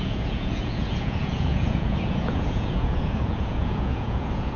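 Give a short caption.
Steady outdoor street ambience: a low, constant traffic rumble with many birds chattering above it.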